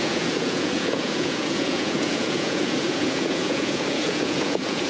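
Small waterfall and stream rushing over rocks close by: a steady, unbroken noise of falling and running water.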